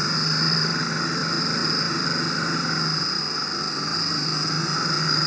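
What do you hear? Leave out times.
Steady night chorus of insects: a continuous high-pitched trill, with a faint low hum underneath.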